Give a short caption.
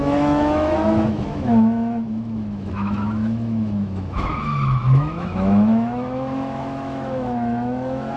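BMW E30 rally car's engine heard from inside the cockpit at full stage pace, its pitch climbing repeatedly under acceleration and falling away on lifts and gearchanges, with two deep drops as the car slows for corners.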